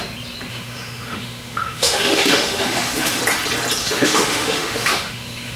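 Liquid iron poured from a plastic jug into a bucket of water: a steady pour that starts about one and a half seconds in and runs for about three seconds.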